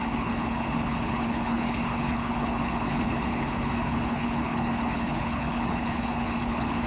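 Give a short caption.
Steady, even engine drone with one strong low tone, from an Oliver 55-series tractor running close by, with a White 8900 combine harvesting corn and unloading grain into the wagon alongside.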